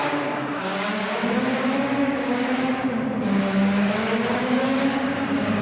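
A car engine revving hard as the car drifts in circles, its pitch swinging up and down several times.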